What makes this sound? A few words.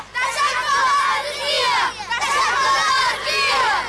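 children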